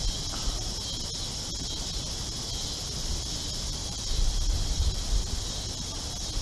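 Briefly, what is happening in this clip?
Steady, high-pitched chorus of insects.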